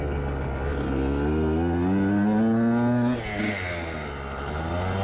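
Dirt bike engine revving up, its note climbing for a couple of seconds. Just past halfway the throttle shuts off with a brief rush of noise, and then the engine picks up and climbs again.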